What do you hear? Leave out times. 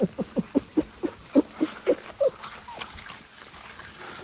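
Small dog whimpering.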